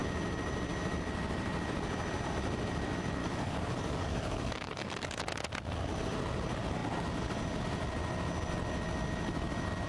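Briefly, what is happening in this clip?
A helicopter in flight, heard from inside the cabin.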